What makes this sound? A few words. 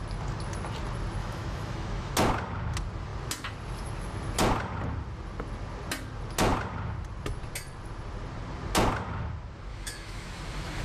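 pistol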